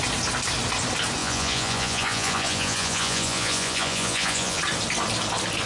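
Hot cooking oil in a wok sizzling as food fries, a steady hiss broken by many irregular crackles and pops.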